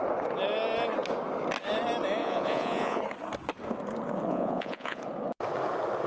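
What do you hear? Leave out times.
Skateboard wheels rolling fast over paving, a steady rumble broken by sharp clacks over joints and cracks.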